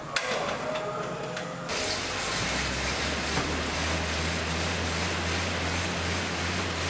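Air bike being pedalled: its fan spins with a loud, steady rush of air over a low hum, starting abruptly about one and a half seconds in after a few clicks.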